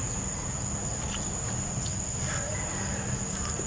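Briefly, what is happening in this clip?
Steady high-pitched insect drone that does not change, over a low background rumble, with a few faint bird calls here and there.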